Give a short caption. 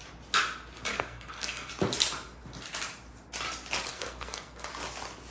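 Crinkly packaging rustling and crackling in irregular bursts as a small packet is handled and opened by hand.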